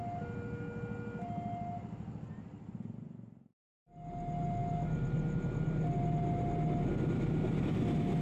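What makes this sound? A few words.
level crossing alarm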